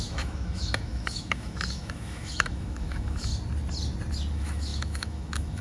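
Small birds chirping over and over, each call a short falling chirp. Sharp clicks come between the calls while the brass extension lance is threaded onto the pressure-washer gun, over a steady low rumble.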